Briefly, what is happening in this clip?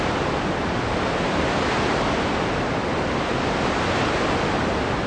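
Sea surf washing on the shore.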